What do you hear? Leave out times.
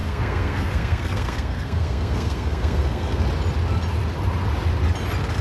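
Freight train of tank cars rolling past at close range: a steady rumble of steel wheels on the rails.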